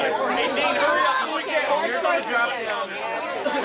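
Crowd of people chattering, many voices talking over one another at once.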